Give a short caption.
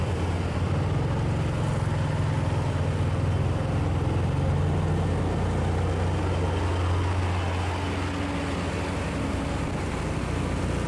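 Diesel engine of a heavily loaded Hino 500 coal truck running steadily on a steep uphill bend, a continuous low hum.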